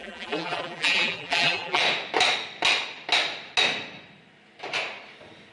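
Hammer striking steel at a steel almirah's door hinge: a run of about seven sharp, ringing metal blows, roughly two a second, then one more after a pause.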